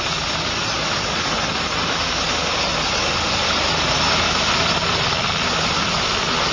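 AH-1 Cobra attack helicopter lifting off and climbing away close past: loud, steady rotor and turbine noise with the fast beat of its two-bladed rotor.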